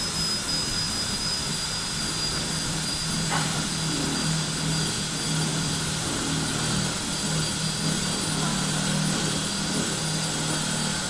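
Cordless drill running continuously as its bit is pressed into the side wall of an old drinks-cooler cabinet, a steady high motor whine. This hole is a tough one to bore through.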